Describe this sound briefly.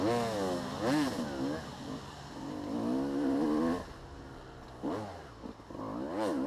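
Dirt bike engine racing along a trail, its revs rising and falling over and over as the rider works the throttle through turns and straights, heard close up from a camera on the bike.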